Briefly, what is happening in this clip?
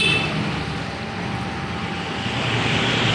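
Steady street traffic noise with engines running.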